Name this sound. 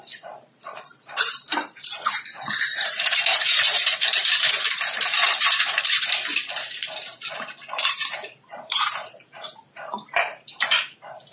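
chewing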